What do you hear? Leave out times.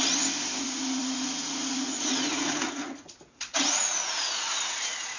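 Electric jigsaw sawing through a thick pumpkin wall, its motor whine rising and falling as the trigger is worked.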